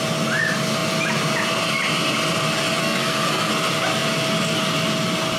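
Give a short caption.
Jack Russell Terrier puppies whimpering.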